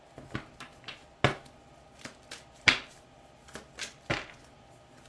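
A deck of tarot cards being shuffled and handled: about a dozen irregular sharp taps and slaps of the cards, the loudest about one and a half and two and a half seconds in.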